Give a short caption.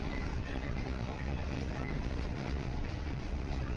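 Inside a passenger car of an electric train running on the JR Sanyo Line: steady rumble of the wheels on the rails, with clatter over the rail joints.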